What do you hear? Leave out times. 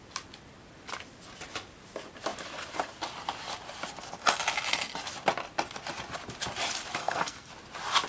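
Crinkling of the foil pouch around a printer ink cartridge as it is handled, with irregular rustles and taps of a small cardboard box.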